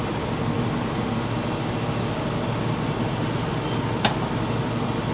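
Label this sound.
machine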